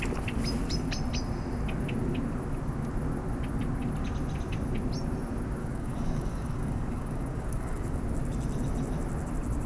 Weimar, Germania - insects belvedere
(binaural recording, use headphones)